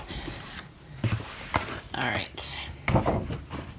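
Soft rustling and handling of shopping bags and packaging, in a few short brushing bursts.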